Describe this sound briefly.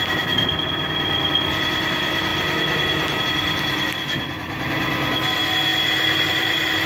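Mazak CNC lathe turning a crankshaft.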